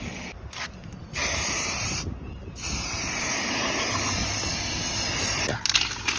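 Aerosol spray paint can hissing in three bursts with short pauses between, the last about three seconds long, followed by a run of quick clicks near the end.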